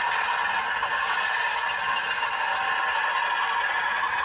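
OO gauge model train running on the layout track: a steady rattling clatter of small wheels on rail.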